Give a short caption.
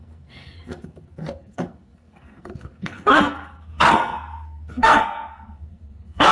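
Golden retriever puppy barking.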